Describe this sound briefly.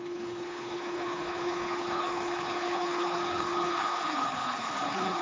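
Algolaser DIY kit 5 W diode laser engraver at work.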